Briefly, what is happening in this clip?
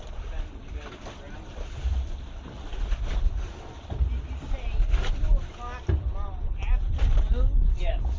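Wind buffeting the microphone in uneven gusts, with scattered knocks and faint snatches of voices.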